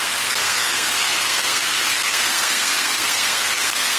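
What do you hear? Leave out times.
Monsoon rain falling steadily on a garden, an even hiss.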